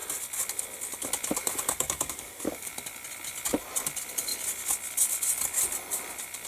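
Tamiya anti-static brush sweeping over a plastic scale model: faint, quick, irregular ticking and light scratching of the bristles on the plastic, with two louder knocks around the middle.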